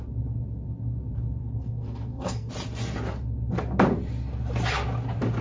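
Polystyrene foam shipping case lid being worked loose: a run of short scrapes, squeaks and knocks of foam against foam, starting about two seconds in, the loudest about four seconds in. A low steady hum runs underneath.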